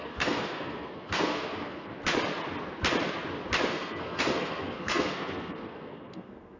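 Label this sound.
pistol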